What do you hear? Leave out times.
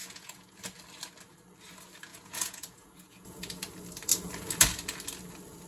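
Water in a stainless steel saucepan on an electric cooktop, fizzing and crackling as it heats.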